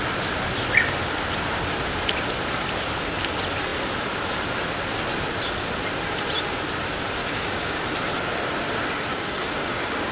São Lourenço, Portugal - Arrábida by day
Arrábida during the day, cicadas, birds, distance traffic. DAT recording (DAP1) + MS setup (AKG C91/94)